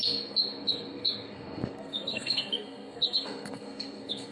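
Baby chickens (domestic chicks) peeping: a quick, irregular run of short high calls that fall in pitch, loudest at the start and fainter toward the end.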